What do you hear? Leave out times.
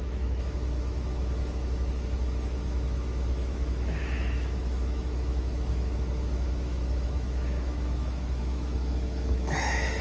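Outdoor condenser fan of a Carrier Infinity inverter heat pump running with a steady hum and low rumble, with the compressor unplugged so that only the fan runs.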